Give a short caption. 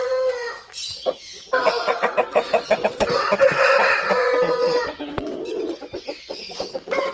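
Chickens clucking and Aseel roosters crowing, many calls one after another with short gaps between them.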